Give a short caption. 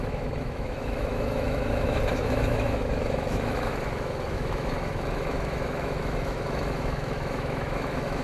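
A BMW G 310 GS motorcycle's single-cylinder engine running steadily while the bike is ridden along a dirt road.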